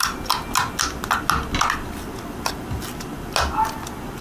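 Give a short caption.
Yellow fluffy slime squeezed and kneaded by hand, giving sharp little clicks and pops.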